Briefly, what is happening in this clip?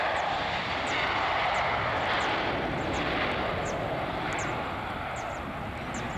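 Finnair Airbus A321's twin jet engines at take-off thrust during the take-off roll.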